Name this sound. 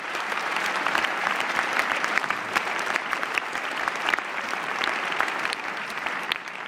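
audience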